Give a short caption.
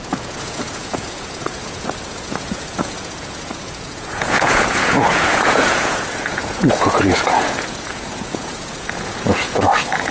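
Rustling and handling noise in an ice-fishing tent as an ice rod is jigged.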